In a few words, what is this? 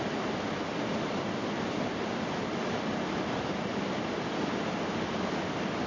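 rushing water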